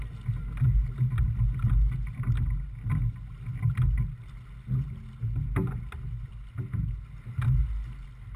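A J/24 keelboat under sail in chop: wind gusting on the camera's microphone as an uneven rumble, with water washing along the hull and scattered short knocks and clicks from the boat.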